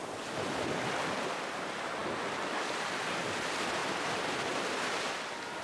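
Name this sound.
ocean waves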